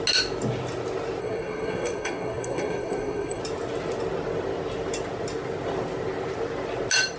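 Steel spoon scraping soft gram-flour dough around a glass bowl, with a few light clinks against the glass and one sharp, ringing clink near the end.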